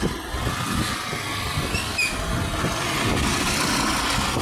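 Wind buffeting the microphone of a moving motorcycle over a low rumble of the bike and the road. Two short high chirps come about two seconds apart.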